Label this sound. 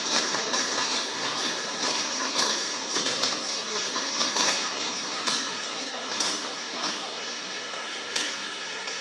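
hammer mill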